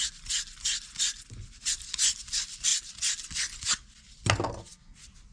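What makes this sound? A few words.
wire brush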